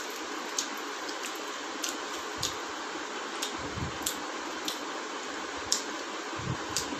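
People eating curry and luchi by hand: short, sharp mouth clicks and smacks of chewing, about one a second, over a steady background hiss, with a few low thumps near the end.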